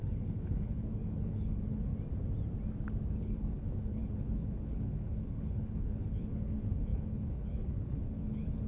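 Steady low outdoor rumble with a constant low hum. Short high bird chirps repeat about once a second over it, and there is a single sharp click about two and a half seconds in.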